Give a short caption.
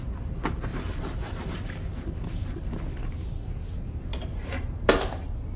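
Someone rummaging and packing papers and a notebook into a bag: rustling and handling noises over a steady low hum.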